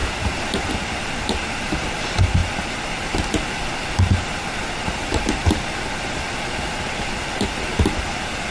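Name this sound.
mouse click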